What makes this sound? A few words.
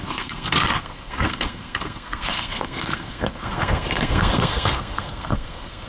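record sleeve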